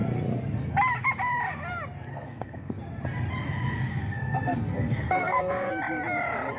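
Gamecock roosters crowing: one loud crow about half a second in and another near the end, over steady low background noise.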